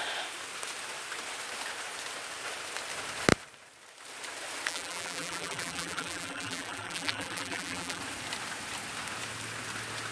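Steady rain falling on wet garden plants and surfaces. A single sharp knock comes about three seconds in, and the sound dips briefly just after it.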